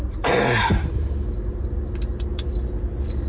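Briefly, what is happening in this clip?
Low steady rumble of a car heard inside the cabin.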